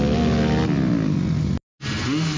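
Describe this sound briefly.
Off-road engines of ATVs and dirt bikes revving hard, their pitch rising and falling repeatedly as the machines accelerate and back off.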